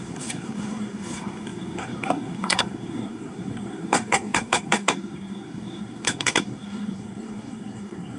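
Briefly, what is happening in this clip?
Phone-box accessories being handled by hand: scattered sharp plastic clicks and taps.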